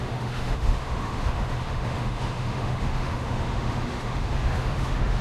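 Wind buffeting the microphone over a steady low engine hum from a motorboat moving nearby, with water noise underneath.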